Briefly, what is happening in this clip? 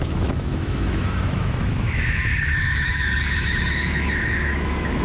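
Rental go-kart engine running hard from the driver's seat, its pitch slowly rising and falling with speed through the corners.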